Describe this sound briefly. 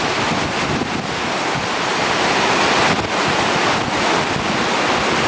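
Mountain stream rushing over a bed of stones, a dense steady wash of water noise, with wind buffeting the microphone.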